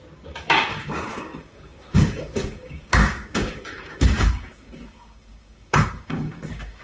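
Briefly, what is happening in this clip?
Metal underarm crutches striking a hard floor while someone walks on them.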